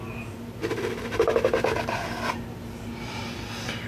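Wooden sliding lid of a cigar box being pulled out along its grooves: a scratchy scrape of about a second and a half, starting about a second in.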